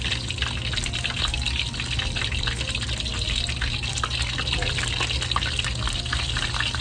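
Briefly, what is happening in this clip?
Hot oil in a wok sizzling steadily around battered sole fillets as they deep-fry, with a dense crackle of fine pops.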